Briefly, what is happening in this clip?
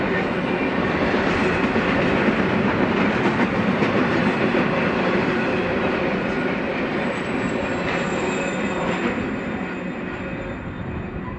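Double-stack intermodal container cars of a BNSF freight train rolling past: a steady rumble of steel wheels on rail with a running clatter of clicks.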